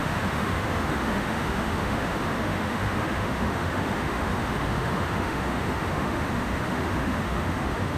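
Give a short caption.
Rainforest stream running over rocks.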